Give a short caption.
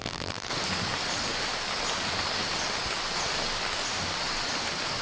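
Heavy tropical rain falling on rainforest foliage and a river's surface.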